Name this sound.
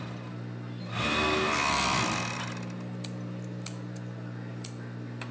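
overlock machine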